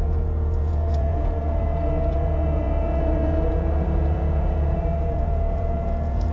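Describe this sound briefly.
Caterpillar 299D2 compact track loader's diesel engine running steadily, heard from inside the cab, with a deep rumble and a steady high whine over it, and a few light clicks.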